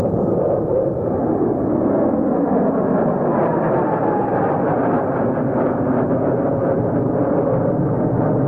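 Jet noise from three F-4 Phantom IIs flying past in formation, their J79 turbojets making a steady, heavy rumble with a faint falling whine about halfway through.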